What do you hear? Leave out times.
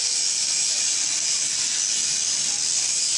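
A loud, steady high-pitched hiss, with no distinct strokes or pitch changes.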